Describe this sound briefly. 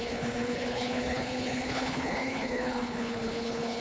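Racing kart engine at full throttle on a straight.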